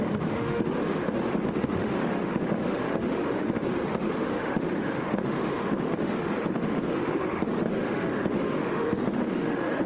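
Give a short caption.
Fireworks display crackling and banging without a break, a dense run of pops and reports.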